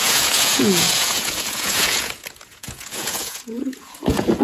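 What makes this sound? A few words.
tissue paper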